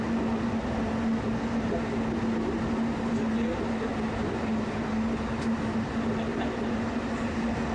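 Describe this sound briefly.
Interior running sound of a Kintetsu 9820-series electric train with Mitsubishi IGBT traction equipment, cruising at steady speed: a constant rumble of wheels on rail with a steady low hum.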